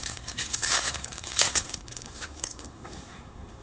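Foil wrapper of a 2023 Bowman Chrome hobby trading-card pack being torn open and crinkled by hand. A quick run of sharp crackles is thickest in the first two seconds, then thins out as the cards come free.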